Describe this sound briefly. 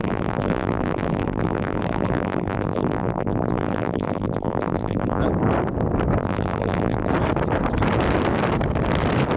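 Strong gusting high wind buffeting the microphone: a loud, continuous rush with rapid, irregular blasts throughout.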